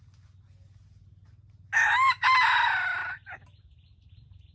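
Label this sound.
rooster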